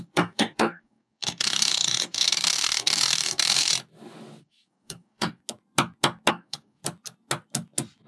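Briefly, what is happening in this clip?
Small magnetic balls clicking as they snap together, many sharp clicks at uneven intervals.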